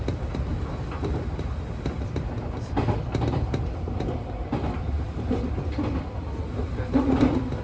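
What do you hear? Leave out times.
Nankai 1000 series electric train running at speed, heard from inside the front car: a steady low rumble of wheels on rail, broken by irregular clicks as the wheels pass over rail joints and points.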